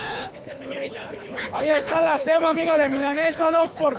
Av. 13 Ote., El Carmen, Puebla, Pue., Mexique - Puebla Arena
Puebla - Mexique
Puebla Arena
Fin du match - Ambiance à l'extérieur de la salle, vente de masques et sandwich divers...
ZOOM H6